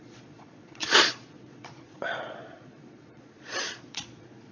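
A man's short, sharp breaths through the nose, three of them about a second or so apart, the first the loudest, with a light click near the end.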